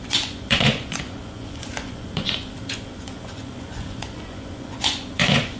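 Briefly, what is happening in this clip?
Cardstock pieces being handled and pressed into place on a work surface: irregular crisp taps, clicks and paper rustles, with a faint steady hum underneath.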